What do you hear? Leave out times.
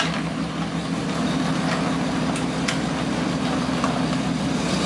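M5A1 Stuart light tank's twin Cadillac V8 engines running steadily as the tank creeps and pivots on gravel.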